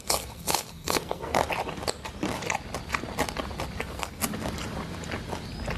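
Close-up crunching and chewing of raw cucumber, with crisp crunches about two or three times a second.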